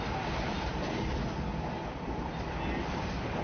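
Passenger train running along the track, heard from inside the carriage: a steady rumble with a few clacks of the wheels over rail joints.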